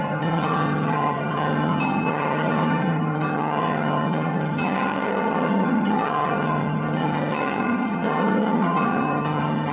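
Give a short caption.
A peal of large church bells from a bell gate of eight bells, weighing 220 to 2800 kg, ringing together in a continuous, loud peal.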